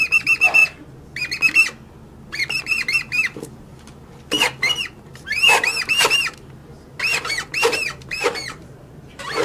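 Very high-pitched, squeaky laughter in about seven short bursts of quick up-and-down chirps, with gaps between bursts.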